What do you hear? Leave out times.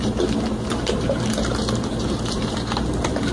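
Scattered light clicks and crinkles of a plastic water bottle being handled and drunk from, over a faint steady hum.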